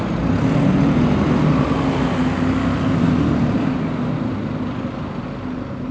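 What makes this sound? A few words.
bus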